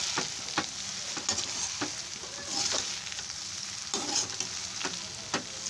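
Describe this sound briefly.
Leftover cooked rice sizzling as it is stir-fried in a metal pan.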